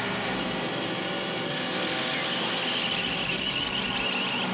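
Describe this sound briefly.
Vehicle engines at high revs in a film chase soundtrack, a motorcycle and the V8 Interceptor running flat out together.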